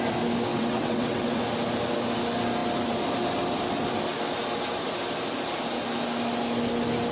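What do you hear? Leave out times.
Industrial plastics-processing machinery running, with a steady hum and a hiss like air or a vacuum system.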